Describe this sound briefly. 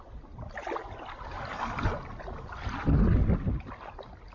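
Water splashing and lapping against a small boat's hull.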